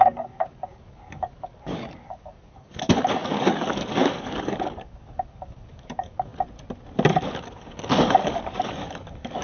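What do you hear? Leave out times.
Irregular knocks, fast rattling clicks and scrapes against a metal jon boat as a landed northern snakehead and gear are handled aboard.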